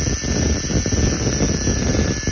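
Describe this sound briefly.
An abrasive cut-off wheel grinding through a stainless steel quarter-20 bolt held in a vise.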